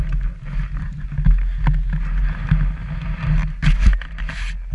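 Dirt bike engine running steadily at idle, a low rumble, with sharp knocks of the camera being handled.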